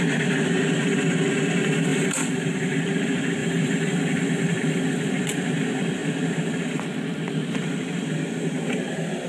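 Electric kettle heating water on its base, a steady rushing rumble that slowly dies away over the last few seconds. A single sharp click about two seconds in, with a few faint ticks after it.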